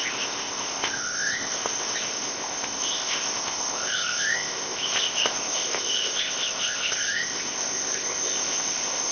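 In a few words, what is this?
insects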